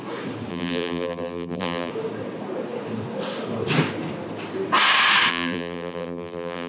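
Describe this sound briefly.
Busy gym room.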